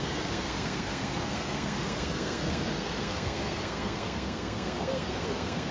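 Waterfall close by: falling water makes a steady, even rushing noise.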